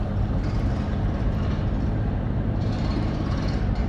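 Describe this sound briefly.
Engine running steadily, a low drone that holds one pitch throughout.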